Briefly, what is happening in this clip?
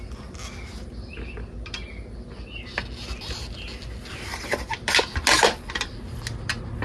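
Handling noise of toy tractor parts: rubber tyres and wheels rubbing and scraping as they are fitted onto the axle.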